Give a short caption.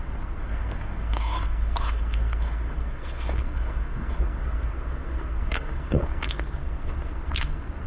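A person chewing and biting barbecued meat.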